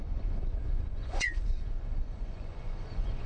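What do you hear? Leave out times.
A golf club striking the ball off the tee on a drive.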